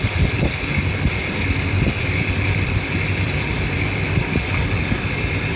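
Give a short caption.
Belt-driven lathe in a brass-parts workshop running with a steady high whine, with low knocks from the machine's working.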